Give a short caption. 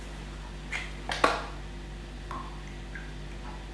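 Milk poured from a small jug onto granola in a bowl, a soft trickle, with a few light knocks and clinks of crockery.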